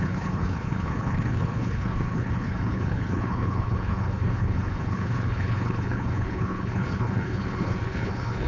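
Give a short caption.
Steady engine noise at cruising speed heard from inside a moving auto-rickshaw: its own small engine running evenly, with road and wind noise, while a Royal Enfield Bullet motorcycle cruises alongside.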